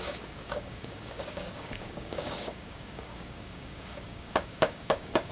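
Hands working the foam upper wing of a model biplane, pressing it down to seat its pins: faint rubbing and rustling, then a quick run of several light clicks about four and a half seconds in.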